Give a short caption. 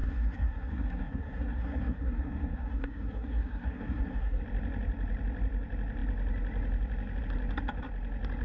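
Suzuki Inazuma GW250's parallel-twin engine running at low speed in street traffic. Its pitch wavers up and down with the throttle.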